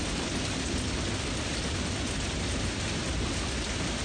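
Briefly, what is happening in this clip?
Steady rain falling, with scattered sharp taps of single drops hitting close by.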